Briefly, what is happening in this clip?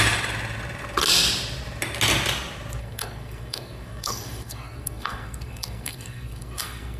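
Plastic lid of a small slime tub being pried off: two loud sudden plastic cracks, each trailing off briefly.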